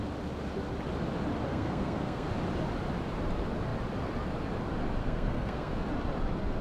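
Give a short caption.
Sea waves and surf, a steady rushing that grows slowly louder.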